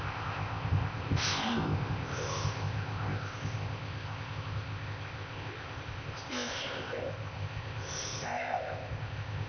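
A weightlifter breathes out forcefully and strains with short grunts while pressing a barbell on a bench, about four bursts spread over the stretch, over a steady low hum.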